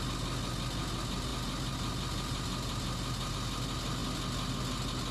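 An engine idling steadily, a constant low hum with no change in speed.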